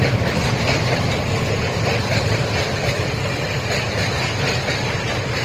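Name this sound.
freight train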